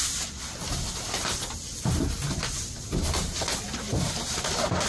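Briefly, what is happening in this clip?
Overgrown grass and weeds rustling and crackling as they are pulled up and gathered by hand, with many short snaps and knocks scattered throughout.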